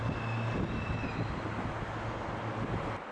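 Steady airport background rumble of distant engines and vehicles, with a low hum that stops abruptly about two and a half seconds in. A faint high whine sounds briefly near the start.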